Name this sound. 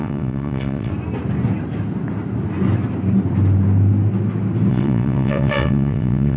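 bus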